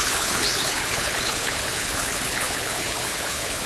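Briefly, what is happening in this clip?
Steady rushing and trickling of a small garden stream flowing over rocks.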